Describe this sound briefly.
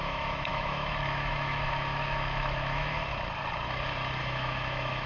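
Motorcycle engine running while riding, its pitch wavering a little with the throttle, over steady wind and road noise.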